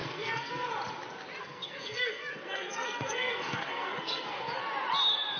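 Basketball game on an indoor hardwood court: the ball bouncing in irregular thuds and sneakers squeaking in short high chirps over a steady crowd murmur in a large hall. A brief high steady tone sounds just before the end.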